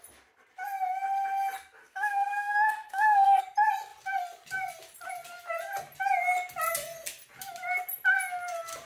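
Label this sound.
dog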